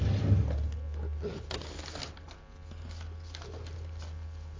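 Room tone: a steady low hum with a few faint rustles and clicks scattered through it.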